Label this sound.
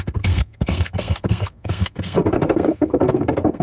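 CNC router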